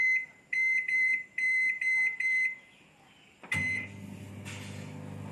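Convection microwave oven's keypad beeping rapidly, a dozen or so short beeps as the timer is stepped up to 3 minutes. About three and a half seconds in, a click and a last beep start the oven, and it runs with a steady hum.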